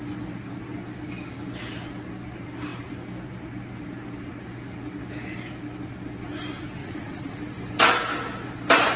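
A 225-lb barbell is racked onto the steel hooks of a power rack: two loud metal clanks about a second apart near the end, each with a short ring. Before them there are faint exhalations on the reps over a steady low hum.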